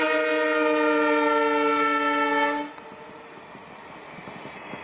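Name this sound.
train horn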